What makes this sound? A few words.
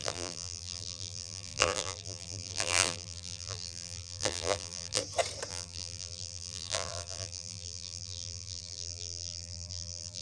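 spoon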